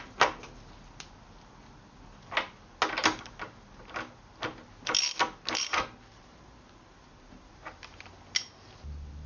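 Socket ratchet clicking in short bursts as half-inch BSP hose fittings are screwed into an oil cooler sandwich plate, metal on metal; the loudest bursts come a little past halfway.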